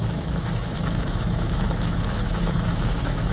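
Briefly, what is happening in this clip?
Red curry paste sizzling and bubbling as it fries in oil in a nonstick pan, over a steady low hum.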